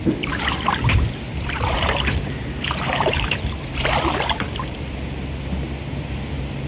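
Kayak paddle strokes in river water: four splashing, dripping strokes about a second apart, then they stop.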